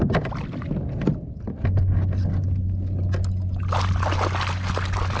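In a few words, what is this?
fishing net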